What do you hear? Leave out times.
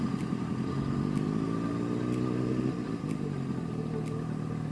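Motorcycle engine pulling away under throttle.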